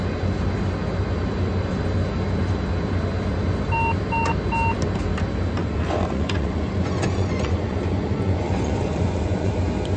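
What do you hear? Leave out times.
Convenience-store self-serve coffee machine running with a steady hum and hiss as it pours hot coffee into a paper cup.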